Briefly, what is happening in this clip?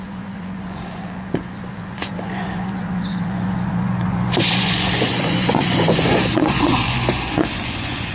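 A fidget spinner being flicked and handled while it spins.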